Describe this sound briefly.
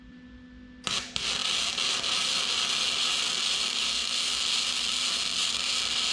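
Electric arc welding on steel rake tines.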